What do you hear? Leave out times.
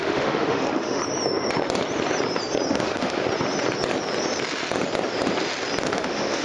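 Many fireworks and firecrackers going off at once across a city: a continuous, dense rattle of small bangs and crackles with no pause.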